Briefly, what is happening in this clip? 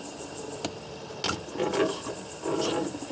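Knife slicing a fillet off an Australian bass on a plastic cutting board: short rubbing scrapes of the blade through the flesh.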